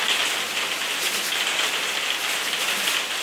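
Sponge paint roller rolling thin acrylic paint across canvas, a steady hiss.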